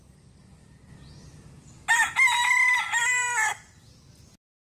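Young rooster crowing once, a loud cock-a-doodle-doo of about a second and a half that starts about two seconds in, in two or three joined phrases.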